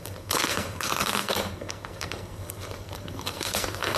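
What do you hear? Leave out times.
Phone packaging being unwrapped by hand.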